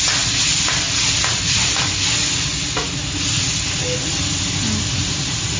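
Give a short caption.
Pork slices sizzling in a hot wok while a metal spatula stirs and turns them.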